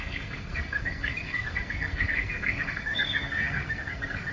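Small birds chirping and twittering busily, many short irregular calls overlapping, with one higher whistled note a little past the middle, over a low background rumble.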